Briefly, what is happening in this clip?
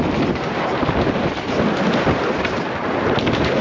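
Wind buffeting the microphone of a helmet-mounted camera, mixed with tyre noise on dirt, as a mountain bike descends a trail at speed. Light rattles and ticks from the bike come through now and then.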